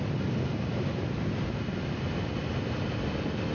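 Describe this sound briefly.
Triumph Explorer 1200 motorcycle riding at a steady road speed: the inline three-cylinder engine runs under a constant rush of wind on the microphone.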